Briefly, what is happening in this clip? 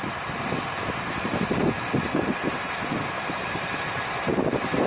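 2012 John Deere 8360R tractor's six-cylinder diesel engine running steadily as the tractor drives, with a faint high whine on top. Wind buffets the microphone at times.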